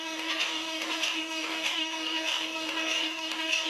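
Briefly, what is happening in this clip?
Small motor of a 3D-printed peristaltic pump running, with a steady whine and a regular ticking as its three bearing rollers turn against the silicone tube.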